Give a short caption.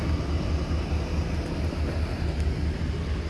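Steady low rumble of a large road vehicle's engine and tyres while it drives along at highway speed, heard from inside the cab.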